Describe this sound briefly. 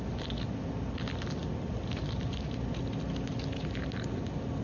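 Chipmunk gnawing a hazelnut held in its forepaws: faint, scattered small crunching clicks over a steady low hiss.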